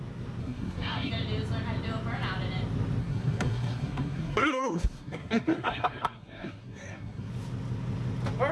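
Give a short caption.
2020 Ford Mustang GT's 5.0 Coyote V8 idling steadily through a muffler-deleted exhaust, super loud.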